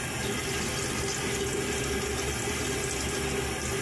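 Bathroom sink faucet running steadily into the basin while water is splashed onto a face.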